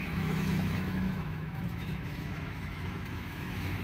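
A motor vehicle engine running close by over street noise, its low hum dropping a little in pitch about a second in.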